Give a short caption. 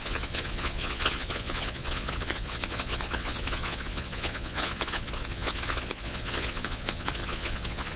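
Steady rain falling, heard as an even hiss made of many small drop hits.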